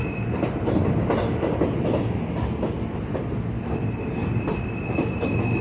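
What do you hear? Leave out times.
New York City subway train of R160 stainless-steel cars rolling slowly past, its wheels squealing on the rails in one steady high tone that drops out and comes back several times. Under it runs the rumble of the wheels, with frequent clicks over rail joints.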